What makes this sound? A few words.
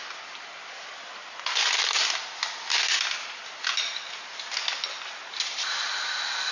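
kitchen utensils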